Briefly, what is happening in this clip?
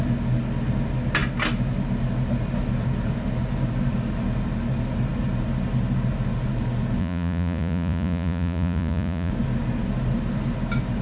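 Steady kitchen hum from the range hood fan over a lidded wok on a gas burner, with a few sharp clinks of dishes and utensils.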